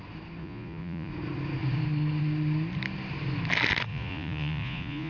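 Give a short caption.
A sit-down jet ski's engine on the move over choppy water.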